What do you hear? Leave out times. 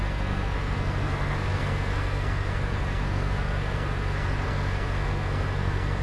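Piston engine and propeller of a single-engine light aircraft droning steadily, heard inside the cabin during the approach descent.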